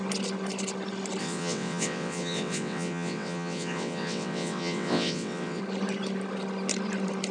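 Knife chopping a peeled roasted green pepper on a granite countertop: irregular light taps of the blade against the stone. A steady low hum sounds underneath.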